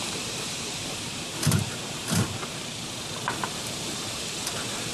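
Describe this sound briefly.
Rag scrubbing the wet, soapy deck of an aluminum jon boat.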